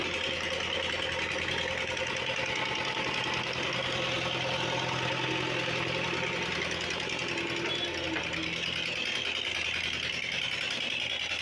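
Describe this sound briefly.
JCB 3DX backhoe loader's diesel engine running with a rapid clatter.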